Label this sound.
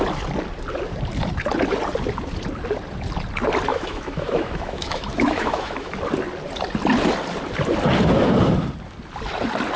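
kayak paddle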